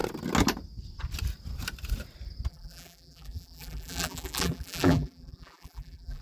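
A series of knocks and rustles of things being handled, the loudest knocks about half a second in and again past halfway, over a steady high insect trill.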